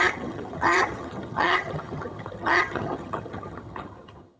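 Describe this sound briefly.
Duck quacking.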